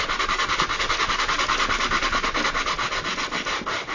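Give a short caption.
Dried avocado stone rubbed rapidly back and forth on sandpaper.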